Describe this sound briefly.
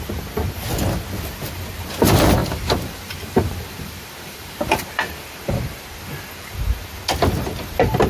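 Bamboo poles and slats knocking and clattering as they are handled and laid in place, in irregular knocks at uneven intervals.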